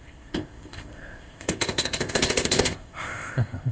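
A large 2-inch paintbrush being beaten against the rack of a brush-cleaning bucket to knock out the thinner: a quick run of about a dozen sharp whacks a second, lasting just over a second, about one and a half seconds in. A single knock comes before it.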